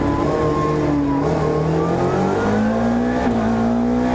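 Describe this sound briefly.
Renault Clio Group A rally car's four-cylinder engine, heard onboard at racing speed.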